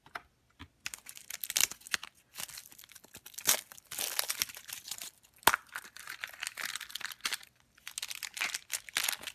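Clear plastic wrapper on a toy blind-box pumpkin crinkling and tearing as it is unwrapped by hand, then a blind bag being opened. A few light clicks come first, then continuous crinkling and crackling from about a second in, with one sharp snap about five and a half seconds in.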